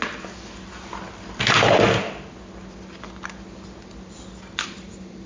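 Close handling noises: a few light clicks, then a short, loud rustling scrape about one and a half seconds in, and a single click about four and a half seconds in. They come from hands rummaging in a fabric-and-plastic pencil case and handling a small plastic paint bottle.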